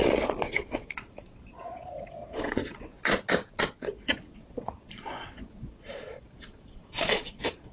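Close-up eating sounds: wet chewing and slurping of coconut-milk-stewed bamboo shoots and snails, with loud sharp sucks as snail meat is sucked out of the shell, three in quick succession around two and a half seconds in and another burst near the end.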